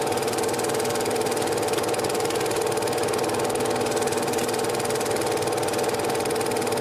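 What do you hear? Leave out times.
Cine film projector running with a steady, unchanging mechanical hum.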